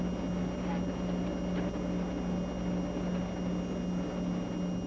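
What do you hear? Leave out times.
Steady room hum: a constant low drone with an even hiss over it.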